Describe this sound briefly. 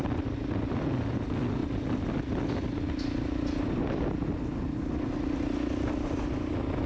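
Dirt bike engine running steadily at cruising speed, heard from on board the moving bike, with wind rumbling on the microphone.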